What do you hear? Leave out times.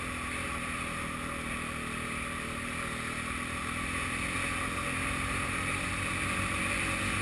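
Quad bike (ATV) engine running steadily under way.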